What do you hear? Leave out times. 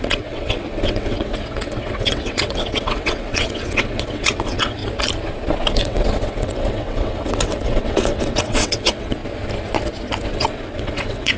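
Close-miked chewing and biting of fried food eaten by hand, with many short crunches and wet mouth clicks.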